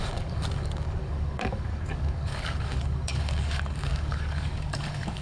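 A metal spoon stirring cherry tomatoes and dried red chilies through a wet sauce in a stainless steel bowl. The stirring gives a wet squishing, broken by sharp clinks of the spoon against the bowl, the loudest about one and a half and three seconds in, over a steady low hum.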